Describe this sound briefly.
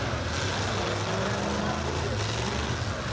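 Engines of full-size demolition derby cars running and revving together, a loud continuous mix with the pitch rising and falling.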